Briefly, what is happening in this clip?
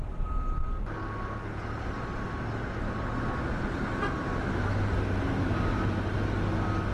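Construction site and street traffic noise.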